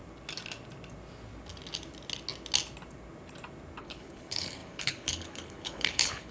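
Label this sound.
go stones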